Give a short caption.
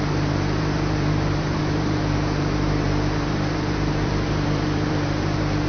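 Steady electrical hum with hiss, unchanging throughout, and no sound of the carving work.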